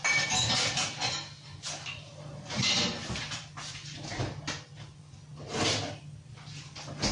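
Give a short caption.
Kitchen cupboard door being opened and shut with items knocked and rattled inside while an ingredient is fetched: a scatter of knocks and clatters.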